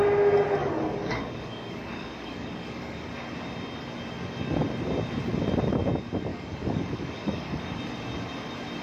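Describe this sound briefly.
Rescue boat davit winch motor running.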